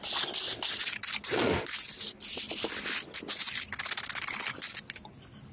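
Mason's trowel scraping and spreading wet cement-and-gravel concrete, a rapid run of gritty scrapes that stops about four and a half seconds in.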